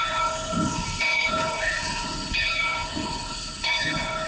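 Steam locomotive Rio Grande Southern No. 41, a C-19 class engine, ringing its bell about every 1.3 seconds as it pulls slowly along, over a steady hiss of steam.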